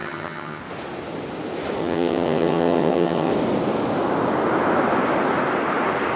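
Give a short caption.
Rough sea surf on a sandy beach: waves breaking and washing up the shore one after another.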